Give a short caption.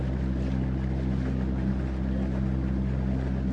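Small fishing boat's motor running at a steady cruising speed, a constant even hum with the rush of water and air as the boat moves.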